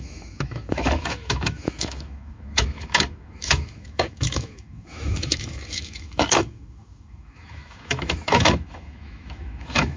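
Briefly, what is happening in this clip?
Irregular clicks, taps and rattles of hard plastic trim as a Skoda Octavia mk2's steering column shroud is unscrewed and worked loose from the column.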